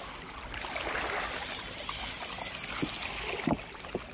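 Wind and water noise on a body-worn action camera's microphone, with a steady high whine through the middle and a few handling knocks, a sharp one about three and a half seconds in.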